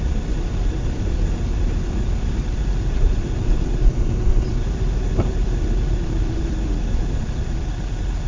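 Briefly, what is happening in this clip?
Steady low rumble of a car's engine and tyres heard from inside the moving car's cabin through a dashcam microphone.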